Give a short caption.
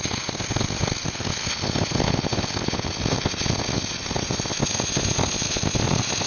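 Stick-welding arc crackling and sizzling in two long stretches.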